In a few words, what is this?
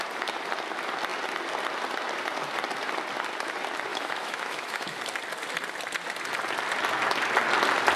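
audience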